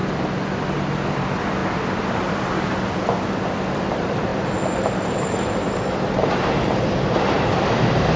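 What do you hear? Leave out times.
Steady city-centre rush-hour ambience: a continuous low hum under an even wash of traffic and crowd noise.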